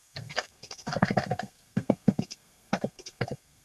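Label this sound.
computer keyboard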